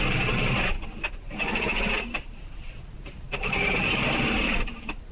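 Domestic sewing machine stitching a long basting stitch, running in short stretches with brief stops about half a second in, in the middle and near the end as the fabric is guided.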